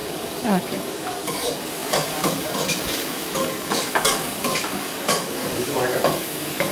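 Food frying in a wok on a gas stove while a metal spoon stirs it: a steady sizzle with scattered clicks and scrapes of the spoon against the pan.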